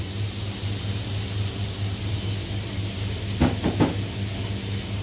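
Chopped onion and red and green peppers sizzling in olive oil in a pan, a steady hiss over a constant low hum. About two-thirds of the way through there are three quick clicks.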